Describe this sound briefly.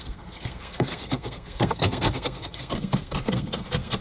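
Hammer striking a wood chisel to cut a hinge mortise in a wooden door jamb.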